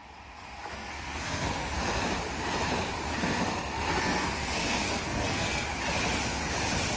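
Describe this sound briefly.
Frecciarossa high-speed train running through the station at speed.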